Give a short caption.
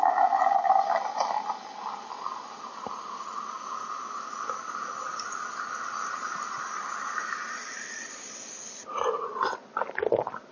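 A soda can's tab cracks open with a sharp pop.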